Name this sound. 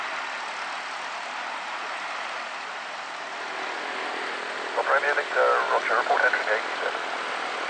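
aircraft engine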